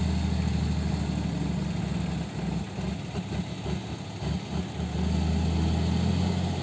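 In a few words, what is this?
diesel engine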